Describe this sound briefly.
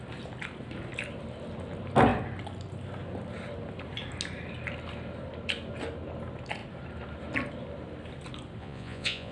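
Someone eating by hand: mouth sounds of chewing and wet lip smacks, with the squish of fingers mixing rice and dal on a plate, heard as a scatter of short clicks.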